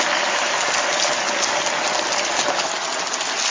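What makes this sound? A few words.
sauce sizzling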